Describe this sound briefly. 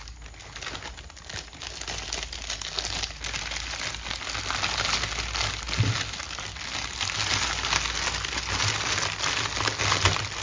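Plastic packaging crinkling and crackling as hands press, handle and pull open a clear plastic bag of printed minifigure packets.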